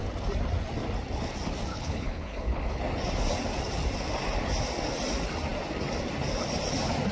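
Wind buffeting the microphone over breaking surf and a motorboat running hard through rough waves, a steady rumbling hiss; a higher hiss of spray joins about two and a half seconds in.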